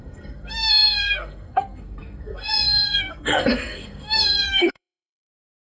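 A cat meowing loudly three times, each meow drawn out and steady in pitch for about half a second, with a shorter cry between the second and third.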